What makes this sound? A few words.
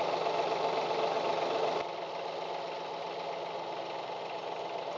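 tractor engine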